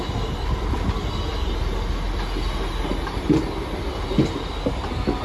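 Class 321 electric multiple unit 321334, converted to carry parcels, passing close by: a steady low rumble of wheels on rail with short knocks, the loudest two a little past halfway and about a second apart, and a sharp click near the end.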